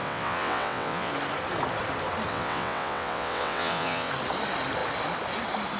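Steady rushing wind noise.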